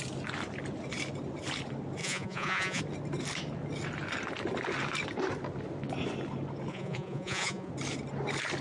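Footsteps crunching over rough, debris-strewn ground, irregular steps with sharp crackles every half second or so. A faint steady low hum runs underneath.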